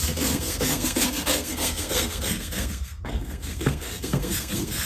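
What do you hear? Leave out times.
Rubber-gloved hand scrubbing a painted baseboard by hand: a scratchy rubbing sound that runs nearly throughout, broken by several short pauses.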